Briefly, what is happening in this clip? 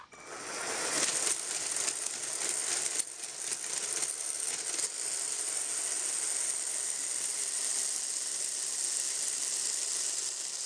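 Lego Technic flywheel governor driven at high speed by a Power Functions L-motor geared up 20:12 and 36:12: a fast whirring, rattling clatter of spinning plastic gears and parts.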